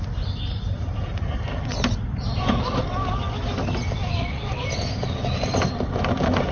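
Radio-controlled scale rock crawler's small electric motor and geared drivetrain whining as it crawls over sandstone, with scattered clicks and scrapes of tyres and chassis on the rock, over a steady low rumble.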